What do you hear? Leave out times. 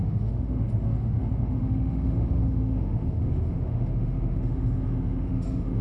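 Alexander Dennis Enviro300 single-deck bus heard from inside while driving: a steady engine and drivetrain drone with road rumble. Its pitch dips.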